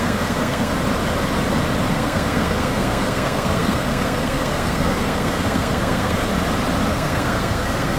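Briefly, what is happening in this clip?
Water rushing steadily over a reservoir spillway as the reservoir overflows, an even, unbroken roar of falling water.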